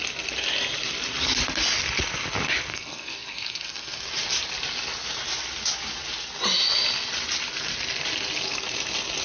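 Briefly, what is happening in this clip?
Spaghetti cooking in a steel pot with a steady low sizzle, broken by scattered knocks and clinks of a wooden spoon and utensils against the pot.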